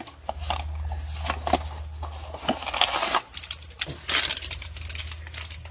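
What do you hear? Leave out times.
Plastic wrap being torn and crinkled off a small cardboard Funko Mystery Minis blind box, with many sharp clicks and crackles as it is handled and opened.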